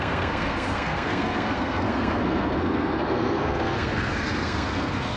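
A formation of Frecce Tricolori Aermacchi MB-339 jet trainers passing low overhead, their Rolls-Royce Viper turbojets making a loud, steady rush of jet noise that swells slightly mid-pass.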